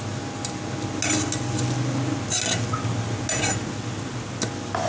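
A spoon stirring cooked rice in a metal pot, with several short scrapes and clinks of the spoon against the pot's side.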